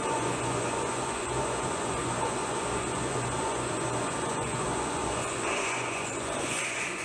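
CNC vertical mill cutting A36 hot-rolled steel with a small end mill at high spindle speed: a steady whine and hiss of the spindle and cut. The sound brightens with an added higher hiss about five and a half seconds in.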